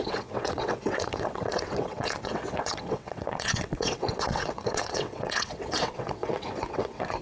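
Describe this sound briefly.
Close-miked chewing of sauce-coated tangsuyuk (battered fried pork topped with cheese): dense, irregular crunching and wet smacking bites.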